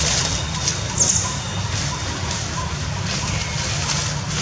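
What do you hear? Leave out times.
Steady outdoor background noise with a low rumble and the light crackle of dry leaves under a walking long-tailed macaque's feet.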